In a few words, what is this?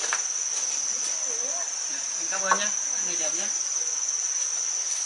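insect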